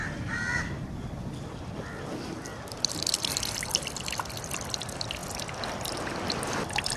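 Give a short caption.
Fresh coconut milk squeezed by hand from grated coconut, trickling and splattering into a small clay bowl.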